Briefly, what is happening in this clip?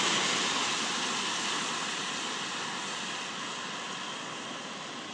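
Muddy floodwater rushing over a curb and through flattened cattails.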